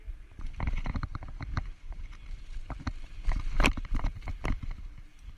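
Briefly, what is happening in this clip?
Mountain bike rolling over a bumpy dirt trail: steady low tyre and wind rumble on the camera, broken by frequent sharp knocks and rattles from the bike as it hits bumps.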